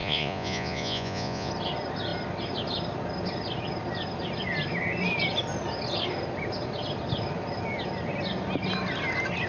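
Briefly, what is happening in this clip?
Birds chirping throughout, many short calls overlapping, over a steady hum.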